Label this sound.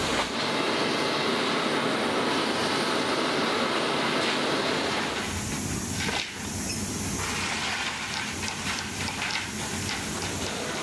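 chains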